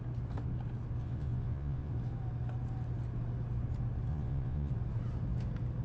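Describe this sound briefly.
Steady running noise inside the passenger cabin of a 700 series Shinkansen at speed: a low hum and rumble with a faint wavering whine over it, and a few faint clicks.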